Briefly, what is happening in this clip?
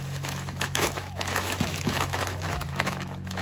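Plastic bag of light brown sugar crinkling in irregular rustles as hands squeeze it, pressing a measuring cup into the sugar inside to pack it.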